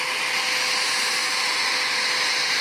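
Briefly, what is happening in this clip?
Bombardier Global Express business jet's twin Rolls-Royce BR710 turbofans at taxi idle: a loud, steady jet whine and rush with a constant hum underneath.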